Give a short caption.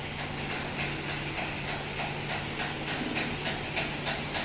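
CNC vertical machining center running with a steady hum.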